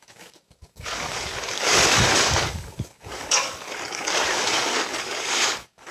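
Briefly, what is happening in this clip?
A plastic tarp and hay bales rustling and scraping as they are pulled and shifted on a trailer.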